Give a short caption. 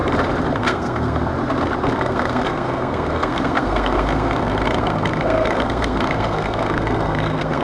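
Jeep Wrangler engine running steadily as the Jeep crawls up a rocky hill-climb trail, heard from inside the cab, with a few sharp clicks and knocks as it goes over the rocks.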